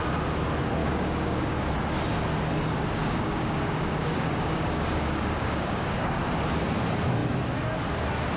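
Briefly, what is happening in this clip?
Loud, steady din of sawmill machinery running, chain transfer decks and conveyors among it, with a constant low hum underneath.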